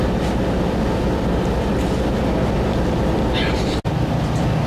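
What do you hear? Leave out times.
A boat's engine running with a steady low drone.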